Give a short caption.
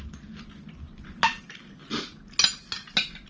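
Forks and spoons clinking and scraping against plates during a meal, in scattered, irregular sharp clinks, with a few dull low knocks among them.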